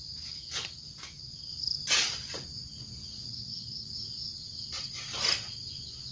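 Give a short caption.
Insects chirring steadily at a high pitch, with a few short scraping strokes of a hand tool digging into leafy soil.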